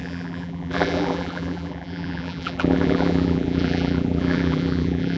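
Motorcycle engine idling. About three seconds in, a louder engine note comes in suddenly and holds steady.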